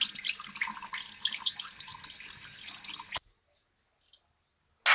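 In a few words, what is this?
faucet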